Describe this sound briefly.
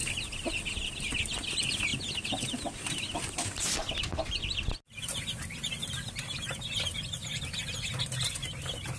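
A brood of young Rhode Island Red chickens cheeping and clucking in a steady chatter of many short high calls.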